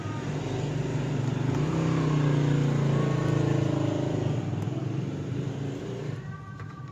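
A passing motor vehicle's engine, swelling to its loudest around the middle and fading away, with a sharp click near the end.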